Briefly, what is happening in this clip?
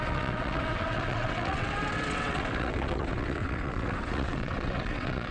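Crab boat's hydraulic pot hauler whining as it hauls in the buoy line.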